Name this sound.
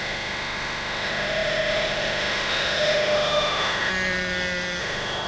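model airplane engine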